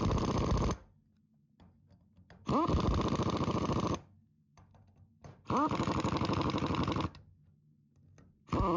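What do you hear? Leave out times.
MAC Tools impact wrench hammering the pulley bolts home.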